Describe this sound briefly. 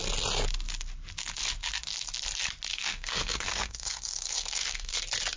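Narrow hook-and-loop (Velcro) strips being peeled off a Velcro-covered board one after another.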